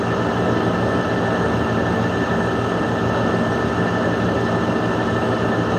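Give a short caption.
A steady machine hum with several constant tones, unchanging throughout.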